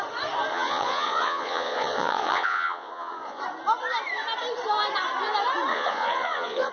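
A crowd of children and adults chattering and talking over one another, with many overlapping high-pitched children's voices.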